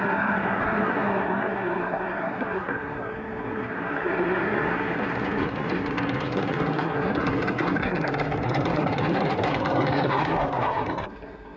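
Engine of an open jeep-type utility vehicle driving on a dirt road, its pitch rising and falling as it changes speed. The sound stops abruptly near the end.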